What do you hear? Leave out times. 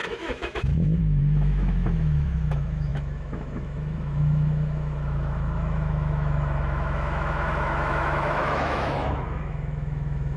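Toyota Echo's 1.5-litre four-cylinder heard through a Scion xA TRD axle-back muffler.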